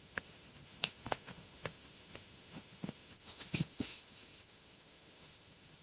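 Scattered light clicks and taps of a finger pressing the keypad buttons and touchscreen of a Samsung Galaxy Golden flip phone, with a quick cluster of several about three and a half seconds in, over a steady hiss.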